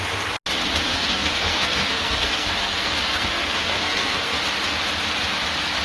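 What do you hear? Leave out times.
Bachmann OO gauge model locomotive and its coaches running along the layout's track: a steady rushing rattle of small wheels on rail, with a low motor hum and scattered small clicks.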